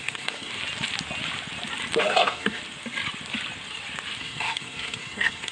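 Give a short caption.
Small river fish and sliced onions sizzling in hot oil in a pan, with steady crackling.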